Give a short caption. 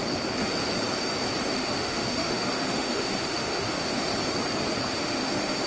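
Shallow forest stream rushing steadily over rocks and small cascades. A thin, steady high whine sits over the water throughout.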